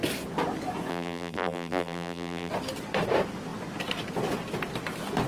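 A stretched canvas handled and set down on a wooden table: a handful of knocks and taps, the sharpest about three seconds in.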